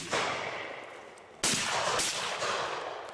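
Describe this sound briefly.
Shotgun shots at pigeons.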